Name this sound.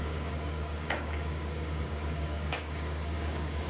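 machinery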